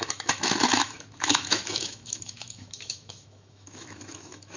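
Thin plastic seal being peeled and crinkled off the mouth of a clear plastic snack jar, in two loud crinkling bursts in the first two seconds, followed by lighter rustling and small clicks as the crisp snacks inside are handled.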